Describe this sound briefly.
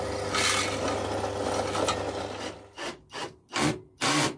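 Bench drill press running, its bit cutting through a steel bar.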